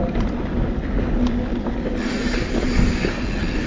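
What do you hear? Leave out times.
Santa Cruz 5010 mountain bike rolling over dusty dirt singletrack: steady tyre-on-dirt noise with the bike's mechanical rattle and a few sharp clicks.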